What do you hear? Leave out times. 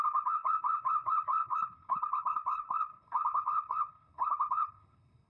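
Zebra dove (perkutut) calling.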